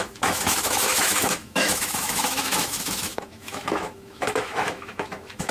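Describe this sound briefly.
Toothbrush scrubbing a metal mesh range-hood grease filter in a plastic basin of soapy water, with splashing and the filter knocking against the basin.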